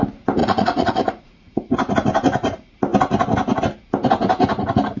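Poker chip scraping the coating off a scratch-off lottery ticket in rapid strokes, in four runs of about a second each with brief pauses between.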